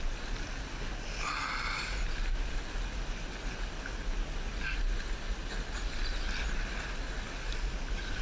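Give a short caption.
Spinning reel being wound in against a hooked fish, with water lapping at the rocks and wind rumble on the microphone.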